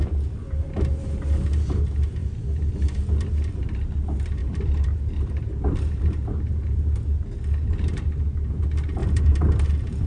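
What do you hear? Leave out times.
Steady low rumble of a moving passenger train heard from inside the carriage, its wheels running on the rails, with scattered sharp clicks and knocks.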